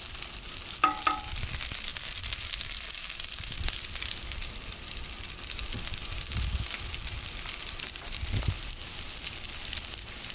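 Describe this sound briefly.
Meatballs frying in oil in a skillet: a steady high sizzle, with a wooden spoon stirring and turning them in the pan.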